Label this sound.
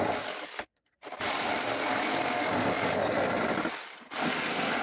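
power saw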